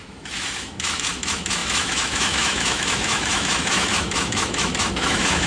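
Many camera shutters clicking in fast, overlapping bursts, a dense clatter that starts about half a second in.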